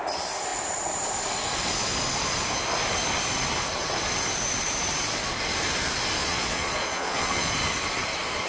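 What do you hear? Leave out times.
Electric passenger train running past close by on the nearby track, its wheels squealing on the rails with several high, steady squeal tones over the rolling noise.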